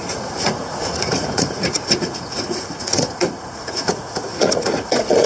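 Scattered small clicks and knocks of hands working the beige plastic window-carrier tabs loose inside a truck door. The sharpest click comes about three seconds in, with a short cluster of knocks near the end.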